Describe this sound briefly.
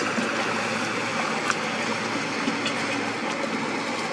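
Motor cruisers passing on a river: a low engine hum with the rush and splash of their wake water, steady throughout.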